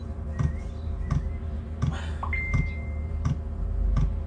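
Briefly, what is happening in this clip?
Chinese 5 kW diesel heater start-up.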